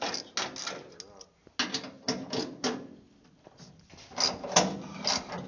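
Hand ratchet wrench clicking as the door hinge bolts are loosened, in three short bursts of ratcheting.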